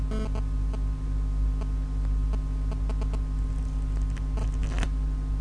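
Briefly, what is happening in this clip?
Steady low hum and hiss with faint steady tones, broken by a few sharp clicks and a quick run of light ticks from a deck of playing cards being handled.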